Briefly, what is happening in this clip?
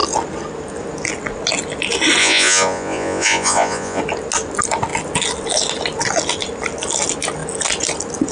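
Close-up eating sounds of a person chewing mouthfuls of curry, meat and rice eaten by hand: wet chewing, lip smacks and sharp mouth clicks at an irregular pace.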